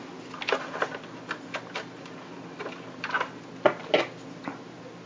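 Irregular light clicks and taps of hard plastic being handled as a robot vacuum's back grill and its wire connector are fitted into the housing.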